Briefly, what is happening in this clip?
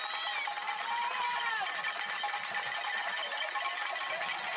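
Spectators at a football game cheering and yelling a made field goal.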